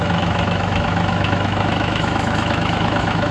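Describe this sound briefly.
Small diesel engine idling steadily, freshly started.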